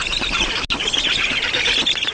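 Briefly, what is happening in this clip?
Black stork chicks calling rapidly and continuously on the nest, begging for food while the adult feeds them.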